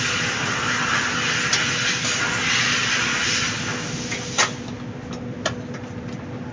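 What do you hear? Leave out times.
Plastic air filter housing on a Mercedes-Benz Actros being handled from underneath.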